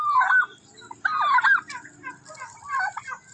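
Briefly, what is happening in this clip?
A flock of domestic turkeys gobbling and calling.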